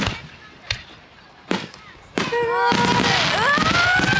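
Aerial fireworks bursting: three sharp bangs about three-quarters of a second apart. Then, a little over two seconds in, a loud, dense crackling barrage begins, with several whistling tones gliding upward over it.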